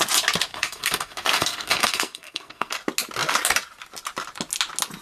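Clear plastic blister packaging and accessory bag crinkling and crackling as they are handled. A dense run of sharp crackles eases off a little past halfway into scattered clicks.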